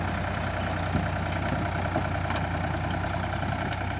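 Ford 3600 tractor's diesel engine running steadily.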